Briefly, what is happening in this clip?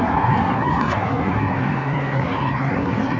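Road traffic noise.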